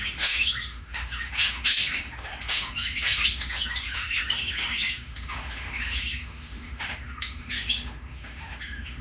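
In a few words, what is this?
parakeet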